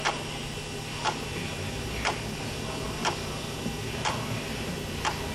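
A clock ticking once a second over a steady low hum, starting suddenly out of dead silence just after the beginning.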